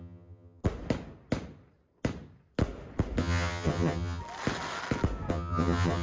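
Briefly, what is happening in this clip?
Fireworks going off.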